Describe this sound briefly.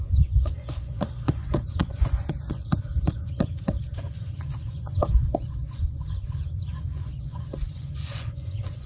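Wooden rolling pin rolling out dough on a round wooden board, making a run of sharp irregular clicks and knocks.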